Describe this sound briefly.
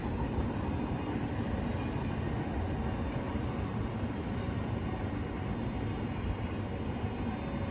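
Distant Norfolk Southern intermodal freight train passing across the water: a steady low rumble that slowly fades as the train moves off.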